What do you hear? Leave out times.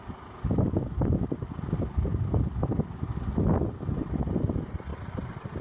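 Mercedes-Benz Arocs 4163 tow truck's straight-six diesel running slowly as the truck creeps forward.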